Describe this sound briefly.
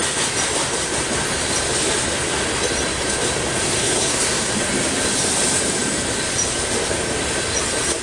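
Freight train of covered hopper cars rolling steadily past, steel wheels clacking over the rails, with a thin steady squeal from the wheels.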